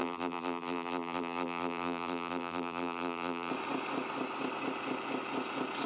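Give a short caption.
Radio-controlled tipper truck's engine sound running with a steady rhythmic chug.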